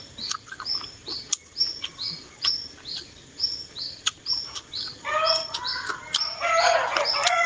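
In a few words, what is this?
bird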